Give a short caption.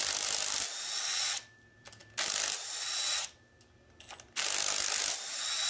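Cordless impact driver spinning out rocker arm bolts on an LS V8 cylinder head one after another.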